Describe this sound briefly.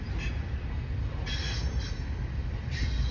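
Double-stack intermodal freight cars rolling past on the rail: a steady low rumble of steel wheels on track, with brief high wheel squeals a few times.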